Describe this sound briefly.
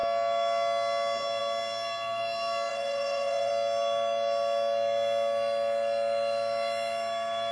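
Outdoor civil-defense warning siren holding a steady, loud two-note wail just after winding up to pitch.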